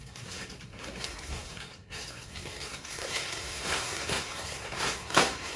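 Plastic packaging crinkling and crackling as it is handled and pulled open by hand, with sharper crackles in the second half.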